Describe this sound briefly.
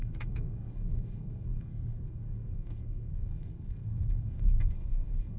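Car driving slowly, heard from inside the cabin: a steady low engine and road rumble.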